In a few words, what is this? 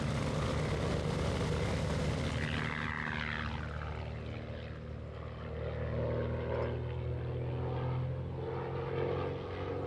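propeller airplane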